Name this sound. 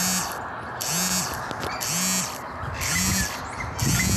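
animal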